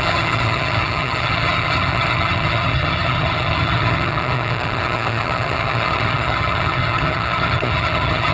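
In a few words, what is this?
car engine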